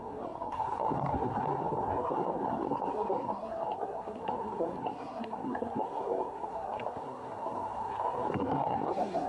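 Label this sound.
underwater bubbling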